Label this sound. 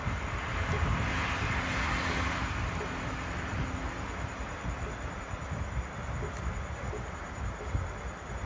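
engine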